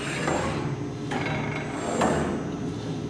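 Automatic carousel screen printing press indexing: the motor-driven carousel turns the pallets on to the next station, a smooth mechanical whir that swells twice.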